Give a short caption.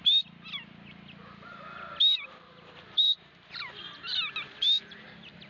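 Grey francolins calling.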